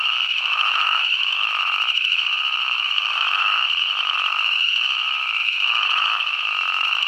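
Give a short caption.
Chorus of spadefoot toads calling.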